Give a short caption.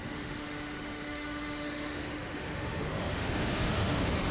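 Model airplane's motor and propeller heard from on board in flight: a steady whine made of several tones over a rushing hiss.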